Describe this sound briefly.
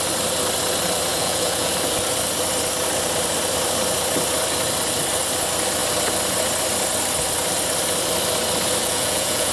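2007 Jeep Grand Cherokee's 3.7-litre V6 idling with the hood open, with a steady hiss from around the plastic intake manifold. The hiss may be the normal noise that plastic intakes make rather than a vacuum leak.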